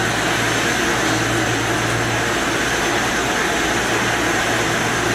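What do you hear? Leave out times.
Steady mechanical hum of the pumping machinery drawing water up the pipes of a well, with a constant low drone under an even hiss.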